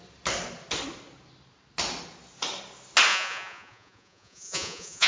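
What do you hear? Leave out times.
A dancer's sneakers stomping on a wooden parquet floor: about nine sharp hits at an uneven rhythm, each ringing on in a large bare room.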